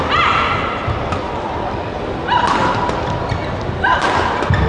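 Badminton rally: sharp racket hits on the shuttlecock at irregular intervals, with shoes squeaking briefly on the court mat as players push off.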